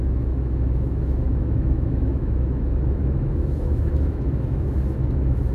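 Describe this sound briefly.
Steady low road and engine rumble inside a moving car's cabin.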